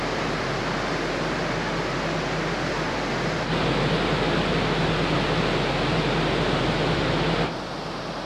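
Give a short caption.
Steady rushing noise of wind and churning water on a ferry's open deck as it comes alongside the quay, over a steady low hum from the ship.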